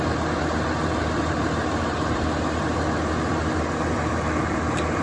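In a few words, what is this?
truck engine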